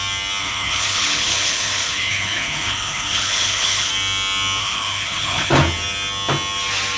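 Corded electric hair clippers buzzing steadily while trimming hair on a head, with a sharp knock about five and a half seconds in and a lighter one shortly after.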